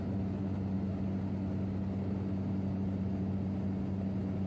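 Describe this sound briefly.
Floatplane's propeller engine in cruise, heard from inside the cabin: a loud, steady drone with a strong low hum that holds one pitch throughout.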